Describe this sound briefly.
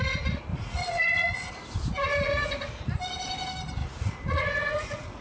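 Park swing's metal chain hangers squeaking at the top bar as it swings back and forth.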